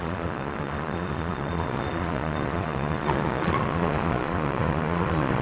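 City street ambience: a steady rumble of traffic, with a few light clicks and knocks in the second half.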